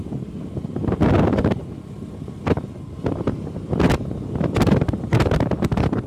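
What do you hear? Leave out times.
Wind buffeting the microphone in a series of irregular gusts on a moving Honda Activa scooter, over the scooter's steady running and road noise.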